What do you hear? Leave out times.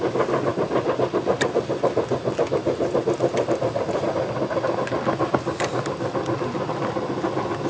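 Chinese QJ-class 2-10-2 steam locomotive working a train, its exhaust chuffing in a fast, even rhythm that carries on without a break.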